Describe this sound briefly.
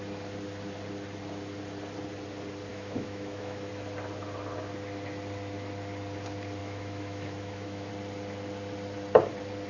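Steady electrical mains hum made of several held tones.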